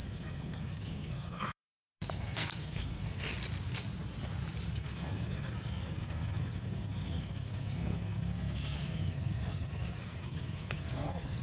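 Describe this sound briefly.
Insects shrilling steadily on one high pitch over a low rumble.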